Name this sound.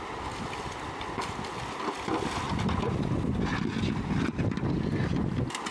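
river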